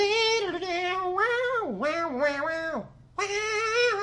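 A man imitating a saxophone with his voice: high, wavering held notes that slide between pitches, in three phrases with a short break about three seconds in.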